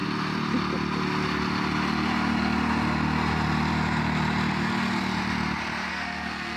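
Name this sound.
walk-behind tractor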